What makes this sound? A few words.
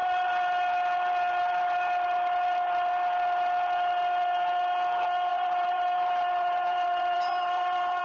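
commentator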